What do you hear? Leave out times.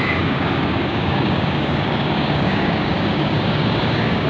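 Steady road traffic noise from a busy city street, with a couple of faint short high chirps.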